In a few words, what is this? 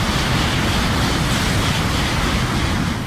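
train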